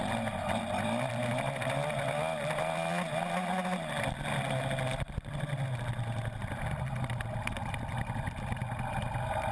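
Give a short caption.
Motocross dirt bike engine running under way, heard from close up at the front fender, its pitch rising and falling as the throttle is worked.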